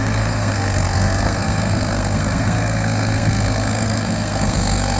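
Engine of a loaded light dump truck running steadily as it drives slowly, a constant low drone.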